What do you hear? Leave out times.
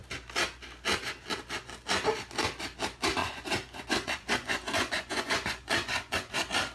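X-Acto craft knife blade scraping through the corrugated cardboard of a white shipping box in quick short strokes, cutting out a window.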